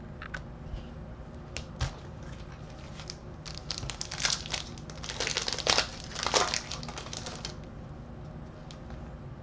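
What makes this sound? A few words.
card pack wrapper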